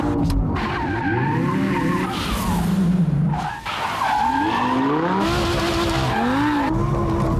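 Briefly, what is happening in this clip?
Lamborghini Huracán's V10 engine revving up and down hard through a drift, over tyres skidding and squealing on pavement.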